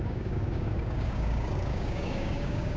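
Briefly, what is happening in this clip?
Street traffic: vehicle engines running close by in a steady low rumble.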